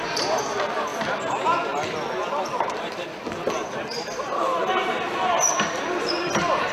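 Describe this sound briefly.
Indoor futsal in a sports hall: the ball being kicked and bouncing on the hard floor, with players and spectators calling out, all echoing in the hall.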